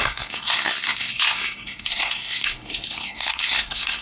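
Plastic wrappers of hard lemon candies crinkling as they are handled and unwrapped, an irregular run of crackles.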